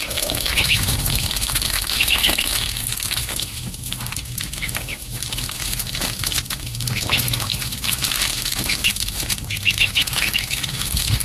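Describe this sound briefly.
A group of ducklings peeping continuously while they dabble their bills in a bowl of water, with small splashes and slurps.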